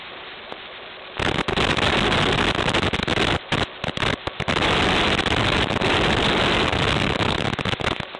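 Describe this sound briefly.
Steady rushing noise of wind and radio static carried over an FPV plane's analog video downlink.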